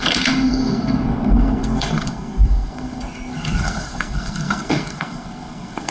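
Round fluted metal pastry cutter being pressed and twisted through a sheet of puff pastry on parchment paper: faint paper rustling and scraping with several sharp clicks, and a couple of dull thumps about one and a half to two and a half seconds in.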